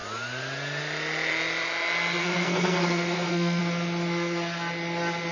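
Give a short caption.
A few knocks as the sander is handled.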